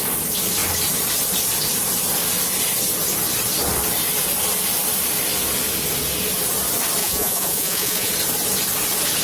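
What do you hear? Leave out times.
Handheld shower sprayer running steadily, water spraying onto a small dog's coat and splashing into a bathtub.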